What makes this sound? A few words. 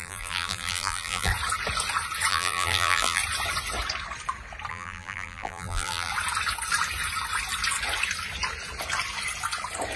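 drain water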